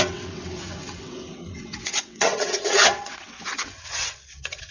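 Steel two-block concrete block mould and shovel being handled and the mould set onto its wooden stand: several sharp metallic clanks with a short ring, the loudest about two and a half seconds in.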